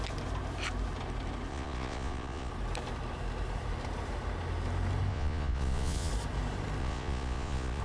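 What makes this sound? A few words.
vehicle engine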